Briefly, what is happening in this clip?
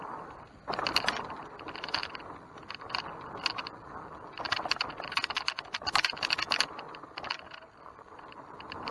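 Mountain bike rolling over rough trail: tyres crunching and the bike rattling with many sharp knocks and clicks.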